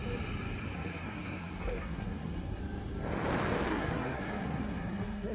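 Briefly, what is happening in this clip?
Steady low rumble.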